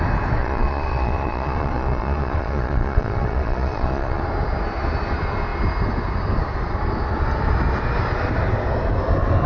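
Boeing 757-200 freighter's Rolls-Royce RB211-535 turbofans running at low thrust while the jet taxis, a loud steady jet rush with a thin whine. Near the end the whine rises in pitch as the engines spool up.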